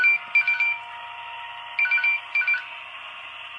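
HO-scale Atlas U30C model diesel's QSI Revolution sound decoder sounding its multi-chime air horn: four short blasts in two pairs about two seconds apart, over a steady hum.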